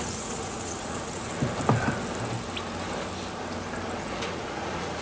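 Freshly poured watermelon soda fizzing in a cup: a soft, high hiss of bubbles that slowly fades, with a few faint ticks. There is a small knock about one and a half seconds in.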